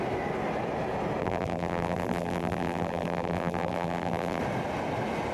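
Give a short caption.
Car-carrier wagons of a loaded freight train rolling past close by: a steady rumble of wheels on the rails.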